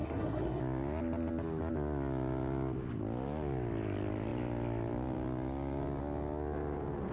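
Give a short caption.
Onboard sound of a Honda CRF110 pit bike's small single-cylinder four-stroke engine racing around a motocross track, revving up and dropping back again and again as the rider accelerates, shifts and backs off for jumps and corners, over steady wind and ground noise.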